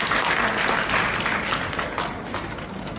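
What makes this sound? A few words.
applause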